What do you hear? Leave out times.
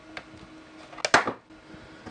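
Scattered clicks and knocks of a moving-head light's plastic housing being unscrewed with a screwdriver and handled.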